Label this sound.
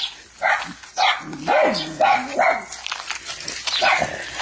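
dog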